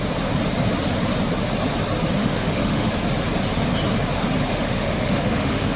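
Steady rushing roar of outdoor noise with no distinct events, cutting off abruptly at the end.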